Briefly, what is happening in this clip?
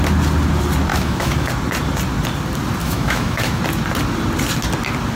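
A deck of tarot cards being shuffled by hand: a run of faint, quick, irregular card clicks.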